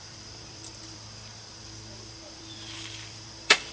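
A single sharp knock near the end, something set down on the camper's fold-out shelf, over a quiet steady low hum and a faint steady high tone.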